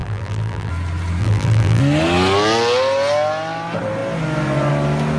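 Lamborghini Aventador's V12 engine idling low, then revving hard as the car pulls away. The pitch climbs steeply for about two seconds, drops once at a gear change and climbs again, before the sound cuts off suddenly near the end.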